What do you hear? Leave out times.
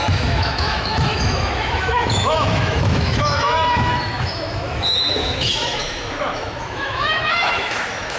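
Indoor basketball game on a hardwood court: the ball bouncing as players dribble, a few short high sneaker squeaks, and players' voices and calls, all echoing in a large gym.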